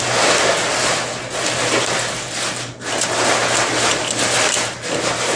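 Plastic Pyraminx speed puzzle being solved by hand, its layers and tips twisted in quick succession: a steady plastic rustling broken by scattered sharp clicks.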